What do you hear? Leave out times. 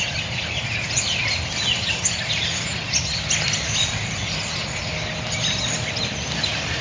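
A flock of many small birds chirping together in bare trees: a dense, continuous chatter of short overlapping chirps over a low outdoor rumble.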